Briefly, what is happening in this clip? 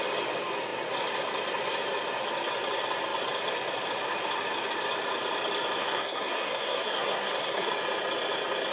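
The 12-litre Detroit Diesel Series 60 engine of a 2000 Freightliner Century truck tractor running steadily, heard loud and close.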